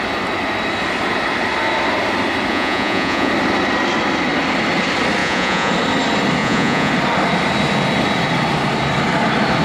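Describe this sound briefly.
McDonnell Douglas MD-11 trijet freighter's jet engines running steadily at taxi thrust: a continuous rushing noise with a faint high whine.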